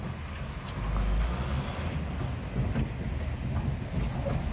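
Dump truck's diesel engine running low as the truck pulls away over dirt ground.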